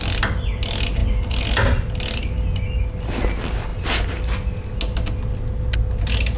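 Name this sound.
ratchet wrench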